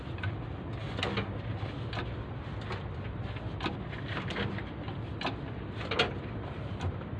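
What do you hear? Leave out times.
Irregular metal clanks and knocks from work under a truck, with a bottle jack set under the leaf springs to change a flat tyre on the loaded truck, over a steady low hum.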